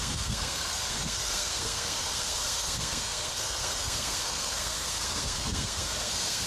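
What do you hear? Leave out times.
Dump truck with its bed raised, tipping a load of rock: the engine runs the hoist under a loud, steady rushing hiss.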